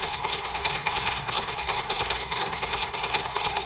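Simat 101 lathe driven through a belt by a treadmill motor, running steadily at setting two, with the chuck at about 747 RPM. The machine vibrates, giving a fast, even clatter over a low hum.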